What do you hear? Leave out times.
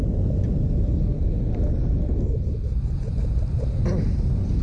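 Wind buffeting the microphone: a loud, steady low rumble, with a few light clicks over it.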